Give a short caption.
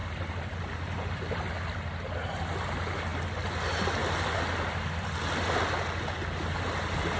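Small waves washing onto a sandy shore in a steady surf wash that swells now and then. Wind rumbles low on the microphone throughout.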